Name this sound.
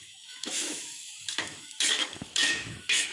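knife chopping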